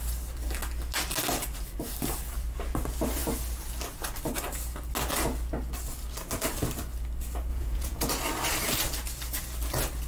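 Scissors cutting the packing tape on a cardboard shipping box and the box flaps being pulled open: irregular scrapes, clicks and knocks, the loudest about one and a half seconds in, over a steady low hum.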